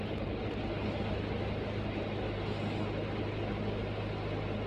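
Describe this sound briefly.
Steady engine hum and tyre noise heard from inside a vehicle cruising at highway speed.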